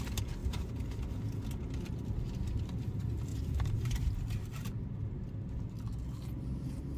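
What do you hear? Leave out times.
Steady low rumble of a car's road and engine noise heard from inside the cabin while driving.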